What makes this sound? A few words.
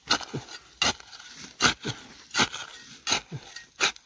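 clicks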